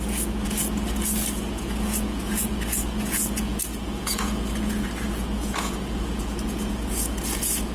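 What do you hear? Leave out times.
Stiff-bristled paintbrush scrubbing glue onto a seashell: a run of short, irregular scratchy strokes as the bristles drag over the shell and the paper under it.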